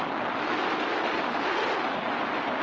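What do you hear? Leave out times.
Wind rushing over a helmet camera's microphone, mixed with the running of a KTM 350 EXC four-stroke dirt bike on a trail.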